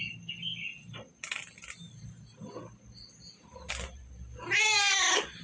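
A single animal call about four and a half seconds in, lasting under a second and rising then falling in pitch, with a few faint clicks before it.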